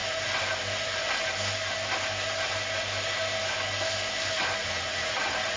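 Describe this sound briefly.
Hoover CA232 front-loading washing machine starting up in its final rinse, with a steady low mechanical hum and water noise from the drum.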